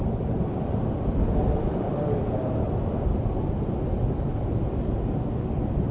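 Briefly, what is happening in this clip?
Steady city street ambience: a continuous rumble of traffic and trains, with voices of passersby now and then.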